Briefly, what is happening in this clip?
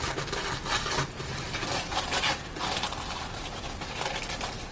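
Wrapping on a gift being crinkled and torn open by hand, a faint string of small crackles and rustles.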